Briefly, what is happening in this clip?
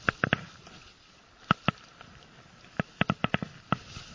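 Baitcasting fishing reel clicking in short, irregular bursts of sharp ticks while a big red sea bream is played on the line.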